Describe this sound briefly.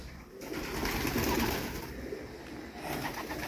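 Racing pigeons cooing, several birds at once.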